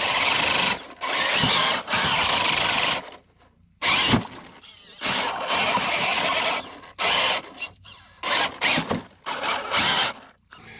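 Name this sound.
RC truck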